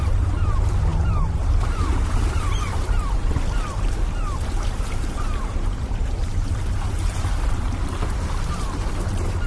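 Seaside harbour ambience: a steady rumble of sea and waves, with short falling bird calls repeating about every half second.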